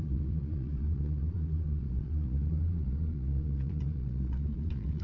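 Steady low rumble of jet airliner cabin noise, with a few faint clicks near the end.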